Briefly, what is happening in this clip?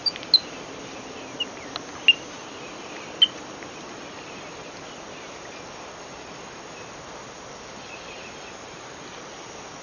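Outdoor forest background with a steady high hiss.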